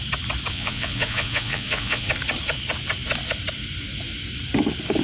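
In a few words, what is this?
clicking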